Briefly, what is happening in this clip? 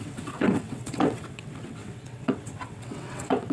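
Plastic housing of a Biosafe Powermax high-pressure cleaner knocking and clicking as it is handled by hand. The knocks are irregular.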